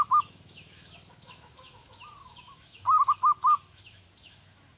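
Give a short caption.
Zebra dove cooing.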